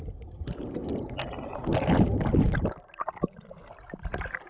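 Muffled rushing and gurgling of water around a camera held underwater. About three seconds in this gives way to quieter, lighter splashing as a dog moves through shallow water.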